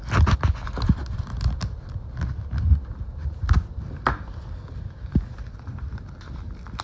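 Cellophane shrink wrap on a box being slit with a knife and picked at by hand: irregular crinkling crackles and clicks, with occasional dull knocks of handling.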